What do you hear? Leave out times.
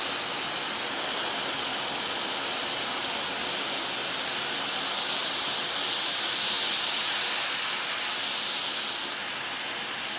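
Vacuum cleaner running steadily with a loud rushing hiss that grows brighter and fades again several times.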